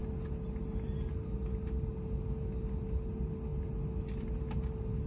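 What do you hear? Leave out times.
Airbus A320neo's Pratt & Whitney geared turbofan engines running at taxi power, heard inside the cabin over the wing: a loud, steady low rumble with a constant hum, and a few faint clicks.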